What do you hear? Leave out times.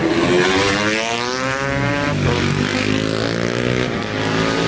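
Classic racing motorcycle engines accelerating hard along the track.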